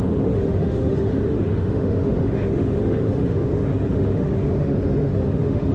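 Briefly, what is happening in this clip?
Loud, steady drone of an airliner in flight.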